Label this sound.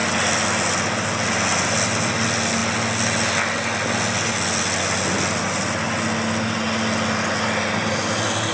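excavator engine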